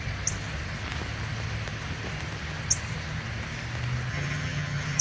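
Low, steady engine rumble with a hum that grows a little stronger about four seconds in, and a few faint high ticks.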